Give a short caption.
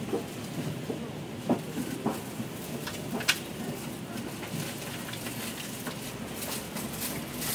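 Upper-deck cabin sound of a double-decker bus standing with its engine running: a steady low rumble with scattered sharp clicks and rattles.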